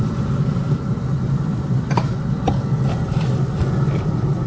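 Steady low mechanical hum, like a motor or fan running, with two light clicks a little after two seconds in.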